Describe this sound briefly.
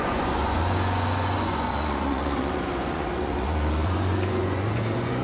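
Car engine running on the road, its low hum swelling as the car passes, with its pitch slowly sliding.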